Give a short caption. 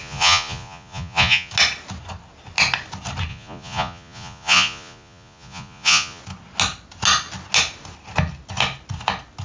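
Kitchen knife chopping a crumbly bubble bar on a marble-and-wood cutting board: sharp separate chops of the blade through the bar onto the board.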